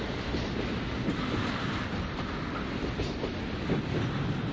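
Double-stack container cars of a Union Pacific intermodal freight train rolling past: a loud, steady rumble of steel wheels on rail with scattered clicks.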